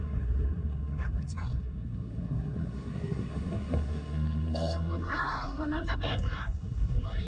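Steady low road and engine rumble inside a moving car's cabin, with a voice over it about four and a half seconds in.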